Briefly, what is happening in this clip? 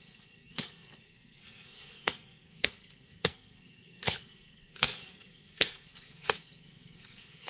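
Machete hacking through undergrowth to clear a path.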